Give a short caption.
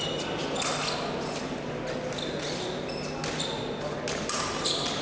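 Men's épée bout on a metal piste: irregular stamps and knocks of fencers' footwork, with short high metallic rings of blades touching, over the steady chatter and hum of a large, echoing sports hall.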